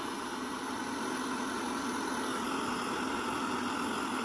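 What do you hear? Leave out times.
Small screw-on gas-canister backpacking stove burning at full flame under an aluminium pot of water, a steady hiss of the burner as the water comes up to a rolling boil.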